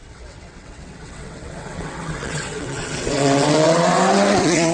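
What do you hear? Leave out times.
Rally cars at full throttle, one after another, each engine's pitch climbing as it grows louder; each pass breaks off abruptly, four in all.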